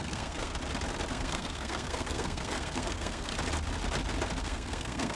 Sound effects > Natural elements and explosions
rain variations on car 2
Raining on a car, but you are inside! the car is a Peugeot 407 recorded with a pair of clippy em172 recorded on zoom F3 France, dec 2025
car, drops, field-recording, inside, rain, raindrops, raining, vehicule, water, weather